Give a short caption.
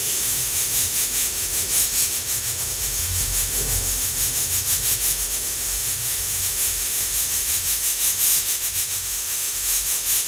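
Aluminium pressure cooker on a gas flame letting out steam past its weight valve as pressure builds.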